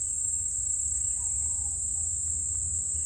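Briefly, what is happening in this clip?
Steady, high-pitched drone of an insect chorus in forest undergrowth, with scattered short bird calls.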